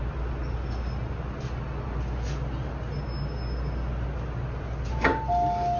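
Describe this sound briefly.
Metro-Cammell M-Train on the MTR running steadily with a low rumble as it comes to a stop.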